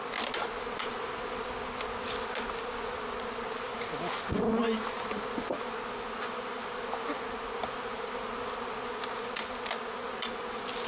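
Honeybees buzzing in a steady hum around an opened hive while robbing is going on. Sharp wooden knocks and clacks come as hive boxes are handled, the loudest a thump just under four and a half seconds in.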